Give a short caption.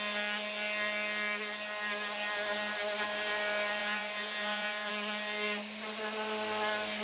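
Random orbital sander running at a steady pitch as it sands the painted, CA-leveled surface of a motorcycle fairing panel.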